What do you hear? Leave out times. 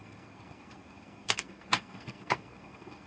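Scattered plastic clicks, taps and rustling as an AKAI RL-KL710 standby lamp is handled and its plastic housing is fitted and pressed back together, with a faint steady high tone underneath.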